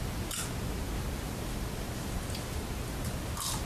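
Popcorn being handled from a bowl and eaten: two brief crisp crunch-like sounds, about half a second in and near the end, with a few fainter ones between, over a steady low hiss.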